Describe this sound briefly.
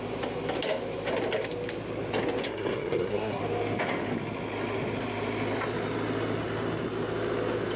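Excavator's diesel engine running steadily, with scattered sharp knocks and cracks as the machine works.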